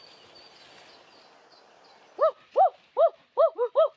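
A boy's voice giving short, repeated yelping calls, about two or three a second, starting about halfway through. Before them there is only a steady background hiss with a few faint bird chirps.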